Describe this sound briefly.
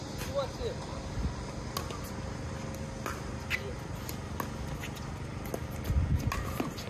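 Pickleball doubles rally: paddles striking a plastic pickleball in sharp, irregular pops, with players' short calls and voices between shots.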